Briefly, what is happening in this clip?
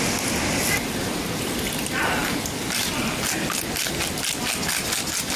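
Live sea clams clattering in a perforated plastic scoop.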